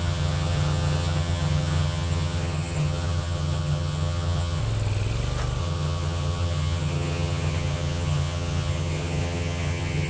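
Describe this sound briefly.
Boxer 427 mini skid steer's Kohler 27 hp Command Pro V-twin engine running steadily under hydraulic load as the grapple lifts heavy logs.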